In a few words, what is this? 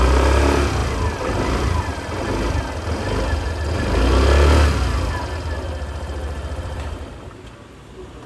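scooter engine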